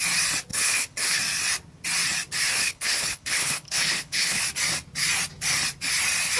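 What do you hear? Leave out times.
Aerosol spray paint can hissing as paint is sprayed on in sweeping passes: a string of short bursts.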